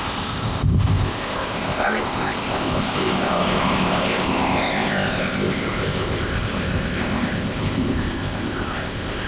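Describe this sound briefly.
Quadcopter drone's motors and propellers whining while it hovers and flies overhead, the pitch drifting up and down as the motors adjust thrust to hold it steady. A few thumps stand out.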